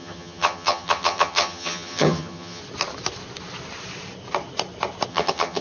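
Push-button switches on an electric throw blanket controller clicking under a fingertip, pressed again and again in groups of quick clicks, with a faster run near the end. The clicks are the switches now actuating fully, because small silicone pads stuck on top of the buttons make them taller. One duller thump comes a little over one and a half seconds in.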